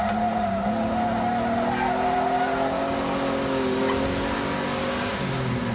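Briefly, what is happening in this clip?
Ford Sierra XR4x4 heard from inside the cabin on track.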